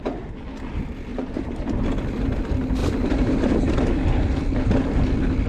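Santa Cruz Megatower full-suspension mountain bike riding down a dirt trail: continuous tyre rumble with clicks and rattles from the bike over rough ground, and wind buffeting the microphone. It grows louder about one and a half seconds in.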